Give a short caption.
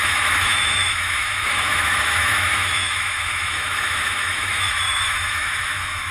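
Steady rushing hiss of a snowboard sliding over snow, with wind buffeting the camera microphone and a low rumble underneath.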